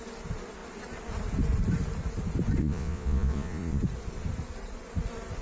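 Honeybees buzzing at the hive entrances as foragers fly in and out, some bringing in early-spring pollen. The buzzing swells as bees pass close by, loudest about two and a half seconds in.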